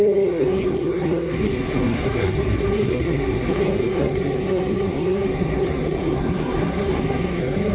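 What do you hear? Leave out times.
Great Planes Edge 540 radio-control aerobatic plane's motor and propeller running steadily in flight, heard from a camera on board, with wind rushing over the microphone.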